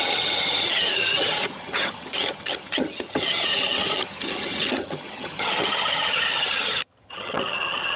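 Cordless impact driver running in several short bursts, each about a second long, driving small screws into a plastic gate latch housing and its bracket, with a whine that rises and falls. There are clicks and knocks between the bursts.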